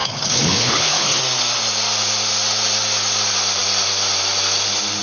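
Portable fire pump's engine opened up from idle: its pitch climbs quickly in the first second, then it runs loud and steady at high revs.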